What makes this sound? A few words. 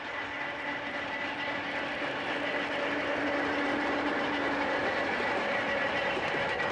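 electric locomotive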